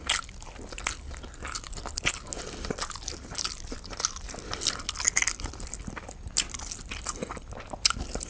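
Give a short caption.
Close-miked eating of chicken leg curry.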